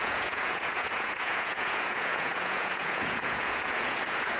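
Audience applauding, a dense, steady clapping with no let-up.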